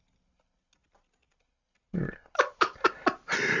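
About two seconds of dead silence, then a short murmured "mm" followed by four quick computer keyboard keystrokes and a brief burst of noise.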